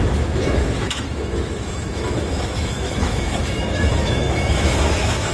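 Freight train boxcars rolling past close by: a steady rumble of steel wheels on the rails, with one sharp click about half a second in.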